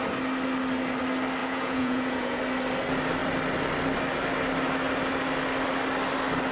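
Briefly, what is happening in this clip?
Hair dryer blowing steadily with a faint hum, heating clear Crystal film to soften it before it is stretched over the table top.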